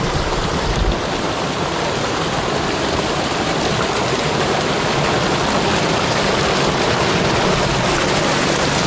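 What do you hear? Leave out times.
Creek water rushing over rocks in a small cascade, a steady hiss that grows louder for most of its length.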